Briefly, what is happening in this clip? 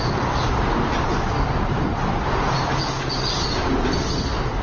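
NJ Transit Multilevel double-deck coaches rolling past: a steady rumble of steel wheels on rail, with repeated sharp clatters as each set of wheels goes by and a few brief faint wheel squeals.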